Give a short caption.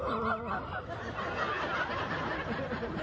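Stifled, breathy snickering laughter that goes on without a break.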